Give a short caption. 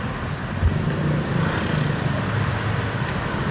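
Street traffic.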